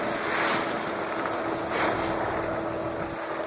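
Treated maize seed pouring from a sack into a corn planter's seed hopper: a steady rushing hiss of kernels sliding in, swelling twice.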